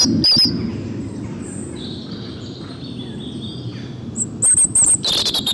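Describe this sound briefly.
European robin singing.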